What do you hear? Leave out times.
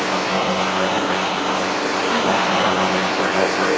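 Ocean surf breaking and washing up a sandy beach: a steady rush of water that swells a few times as bigger waves come in.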